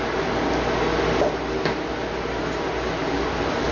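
Steady background hum and hiss in a small room, with light rustling and a couple of faint clicks as someone moves close past the microphone.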